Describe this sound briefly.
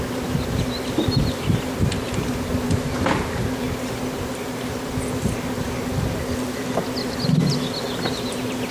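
A steady low hum or buzz with scattered soft thumps.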